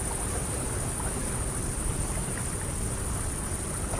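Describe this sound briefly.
Steady, high-pitched chorus of insects, with water lapping softly underneath.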